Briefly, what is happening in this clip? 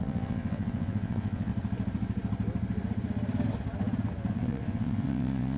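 Quad bike engine running hard under load, its wheels spinning in deep mud as it strains to tow a caravan.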